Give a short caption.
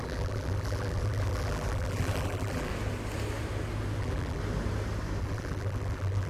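Large sportfishing boat's inboard engines running with a steady low drone as it powers through choppy inlet water, with waves and wind noise on the microphone.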